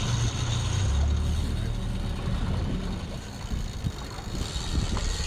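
Twin Suzuki outboard motors running steadily at trolling speed: a low hum under an even hiss.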